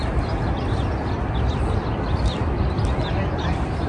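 Small birds chirping, many short high chirps in quick succession, over a steady low outdoor rumble.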